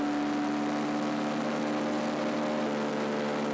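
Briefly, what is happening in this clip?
Bajaj Pulsar NS125's single-cylinder engine at full-throttle acceleration through the gears. The revs climb.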